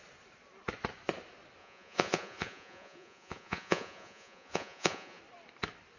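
Aerial firework shells bursting in the sky: about a dozen sharp bangs in irregular clusters of two or three, each followed by a short echoing tail.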